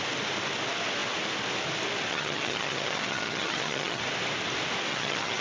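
Loud, steady rushing of a rocky river's water flowing over the stones.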